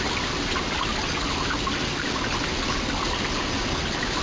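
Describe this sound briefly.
Mountain stream flowing: a steady rush of water with many small droplet splashes and trickles.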